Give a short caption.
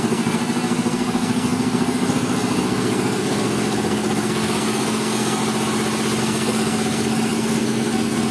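Vertical band sawmill running with a loud, steady drone while pine logs and boards are fed through the blade; the pitch wavers slightly.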